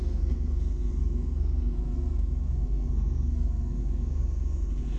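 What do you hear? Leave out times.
Car engine idling, heard from inside the parked car's cabin: a steady low drone throughout.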